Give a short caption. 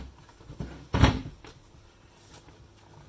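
Plastic housing of a Nescafé Dolce Gusto coffee machine being pried apart with a screwdriver and handled on a wooden bench: scattered clicks and knocks.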